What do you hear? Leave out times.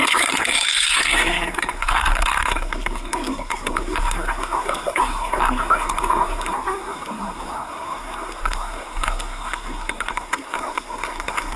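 Scuba diver's exhaled bubbles gurgling from the regulator, heard underwater through the camera housing.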